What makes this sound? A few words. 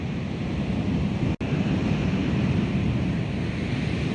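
ocean waves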